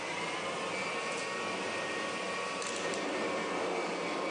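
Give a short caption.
Kirby Dual Sanitronic 50 upright vacuum (1965–67) running.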